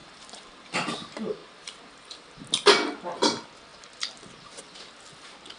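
Close-up eating sounds of boiled pork eaten by hand: wet smacking and chewing with scattered short clicks, and two louder mouth noises about a second in and again about three seconds in.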